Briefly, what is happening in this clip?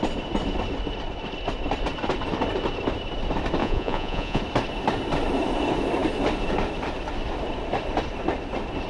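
Heritage railway train running on jointed track: a steady rumble with rapid, irregular clicks of wheels over the rail joints, and a thin high whine that slowly falls in pitch.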